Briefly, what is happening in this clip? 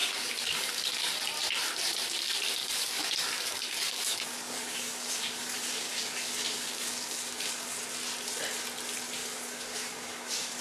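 Water from a hose splashing over an Asian elephant's hide as it is scrubbed by hand with a rectangular scrubbing block.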